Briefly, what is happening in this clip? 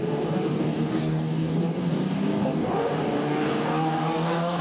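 Racing motorcycle engines at high revs, pitch climbing as the bikes accelerate out of a corner and past.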